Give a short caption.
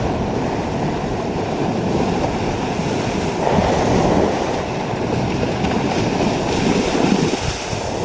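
Ocean surf breaking and washing up a sandy beach.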